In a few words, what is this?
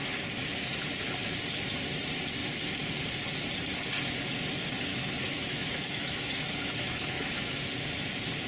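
rain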